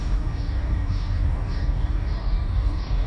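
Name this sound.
insects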